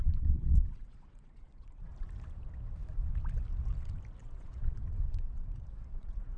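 Sea surf washing in, a low rumble that surges loudly for about the first second, falls away, then builds again, with faint small splashes over it.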